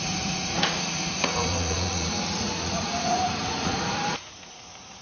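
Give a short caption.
DC lift-arc TIG welding arc on aluminum under helium shielding gas.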